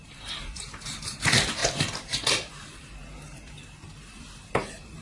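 Kitchen knife cutting the head off a whole trout on a wooden cutting board: a few short crunching strokes through the neck and backbone in the first half, then a single sharp knock near the end.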